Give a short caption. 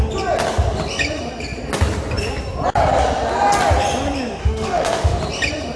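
Badminton rally on a wooden sports-hall court: repeated sharp racket-on-shuttlecock hits and footfalls, with short rising-and-falling shoe squeaks on the floor, echoing in the large hall.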